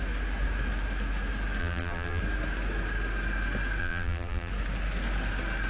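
Märklin H0 model train running along the layout track: a steady rolling rattle with a thin, steady high whine, growing a little louder near the end as the locomotive approaches.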